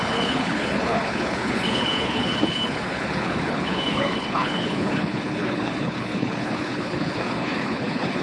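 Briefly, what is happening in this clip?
Mobile crane diesel engines running steadily under load.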